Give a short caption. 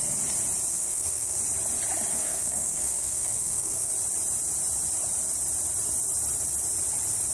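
Steady high-pitched insect chorus of swamp crickets or cicadas, with a couple of faint knocks.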